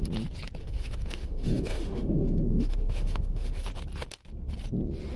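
A metal tin of wet cat food being scraped and tapped out onto a plate, a run of sharp clicks and scrapes.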